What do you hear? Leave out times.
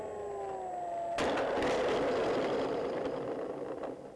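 Electric motor and propeller of an RC Cessna 182 model, heard from the plane itself, whining and falling in pitch as it winds down.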